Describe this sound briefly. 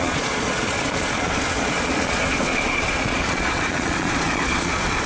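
Axial SCX10 RC crawler's electric motor and geared drivetrain running with a steady high whine, gravel rattling under its tyres as it climbs.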